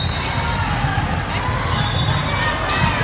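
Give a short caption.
Busy volleyball gym: balls bouncing on the hardwood court, many players' voices, and short high squeaks across the floor.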